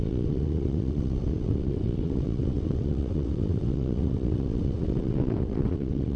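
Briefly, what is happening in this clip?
Heavy wind rumble on the microphone of a camera riding on a moving motorcycle, with the motorcycle's engine underneath.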